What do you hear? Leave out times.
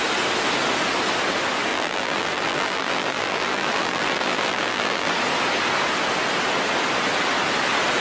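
Steady rushing noise of water, even and unbroken with no swell or rhythm, starting and cutting off abruptly.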